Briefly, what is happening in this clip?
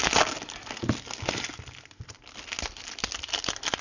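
Foil trading-card pack wrappers being torn open and crinkled by hand in a dense run of crackling.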